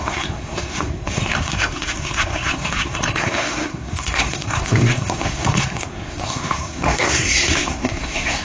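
Spoon stirring sticky homemade slime in a bowl, making faint scattered clicks, taps and squelches, with a few louder knocks about halfway through and again later. The slime is not yet fully clumped.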